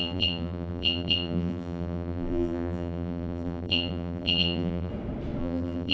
neoscenes: Geiger counter in museum